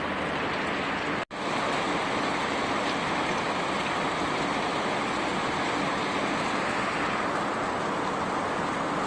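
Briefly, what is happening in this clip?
Heavy rain: a steady, even hiss.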